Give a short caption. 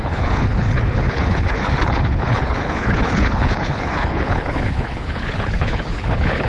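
Wind rushing over the camera's microphone together with the continuous rattle, tyre noise and small knocks of an enduro mountain bike descending a dirt trail at speed.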